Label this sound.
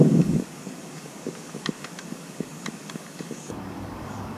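footsteps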